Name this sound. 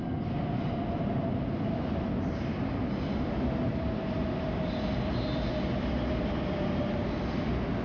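metro train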